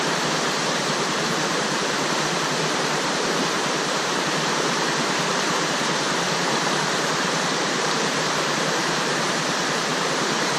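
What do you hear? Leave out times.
River water rushing steadily, an even wash of noise that does not change.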